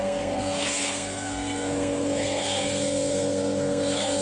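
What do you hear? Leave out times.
Pressure-washer pump of a self-service car wash machine running with a steady hum, while the water jet from its spray gun hisses against a van's body panels, the hiss swelling and fading as the spray moves.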